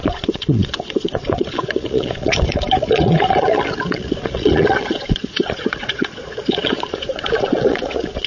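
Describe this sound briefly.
Underwater sound picked up by an action camera held below the surface: a dense crackle of sharp clicks, with water gurgling and sloshing that swells louder a few times.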